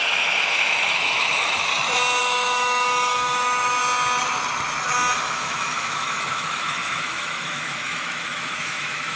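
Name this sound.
model train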